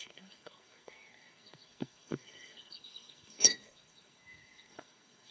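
Soft wet clicking and licking of a chipmunk eating ice cream inside a ceramic mug, with a few sharper ticks. About three and a half seconds in comes one loud, ringing clink as the metal spoon in the mug knocks against the ceramic.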